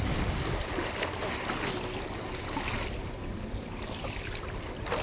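Wind buffeting the microphone over the rushing noise of the sea around a small boat: a steady noise with no distinct events.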